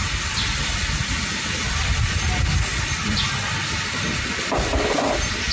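Sliced chicken sizzling in a pan: a steady hiss over a low rumble.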